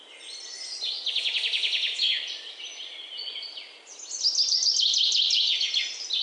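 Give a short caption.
Songbird singing.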